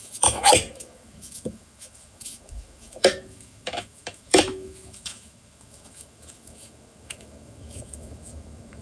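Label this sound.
hand handling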